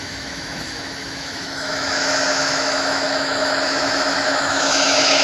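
Hiss of radio static from an amateur radio receiver tuned to the space station's voice channel, now carrying no voice. It grows louder about two seconds in and again near the end, over a faint steady hum.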